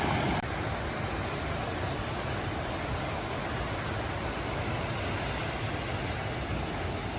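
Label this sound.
creek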